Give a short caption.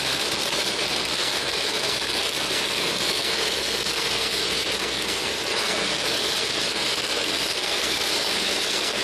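Heavy tropical rain falling on a car's roof and windshield, heard from inside the cabin: a dense, steady hiss with a low road and engine hum underneath.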